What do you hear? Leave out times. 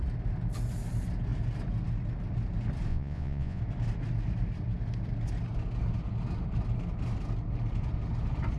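Diesel locomotive engine running steadily under way, a deep, even drone.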